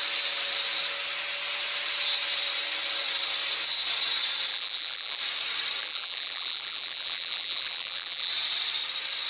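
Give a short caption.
Electric angle grinder with a concrete-cutting disc grinding along a crack in a plastered concrete wall, opening it into a groove for crack filler.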